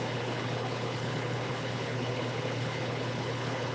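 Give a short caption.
Steady low hum with a hiss over it: plain room tone that does not change.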